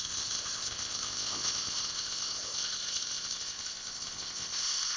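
Geeetech 3D printer with a mixing print head at work: its cooling fans and stepper motors give a steady, high-pitched whir as the head moves over the print.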